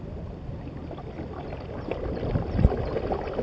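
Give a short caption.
Water gurgling and splashing along the hull of a Hobie Adventure Island sailing kayak under sail, with uneven low buffeting of wind on the microphone.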